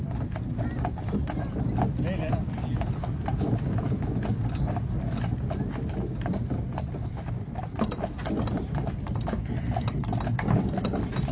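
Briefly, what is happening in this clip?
Hooves of a pair of draught horses clip-clopping on a paved road as they pull a cart. Dense, even strokes run over a steady low rumble.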